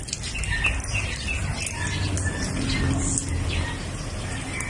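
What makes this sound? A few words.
bird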